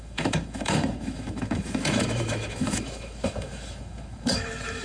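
Clicks and knocks of a hand working the controls of an RV roof vent fan. About four and a half seconds in, a last click is followed by the fan motor starting up with a steady hum.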